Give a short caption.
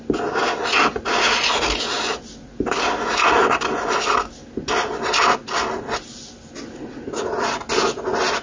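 Felt-tip marker rubbing and scratching across paper, writing cursive letters: faint, in a run of short strokes with brief pauses between them.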